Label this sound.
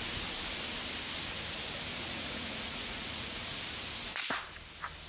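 rifle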